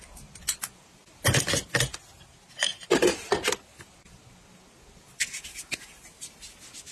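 Cosmetic containers and a ceramic makeup-brush pot being picked up and set down on a glass vanity top: sharp knocks and clacks in two clusters, about one and a half and three seconds in. After that comes a soft rubbing of hands working in hand cream.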